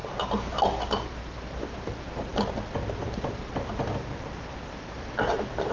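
Light clicks and taps of a plastic carburetor float bowl being handled and pushed into place under a Briggs & Stratton mower engine's carburetor. A few clicks come about half a second in, and a tighter cluster near the end.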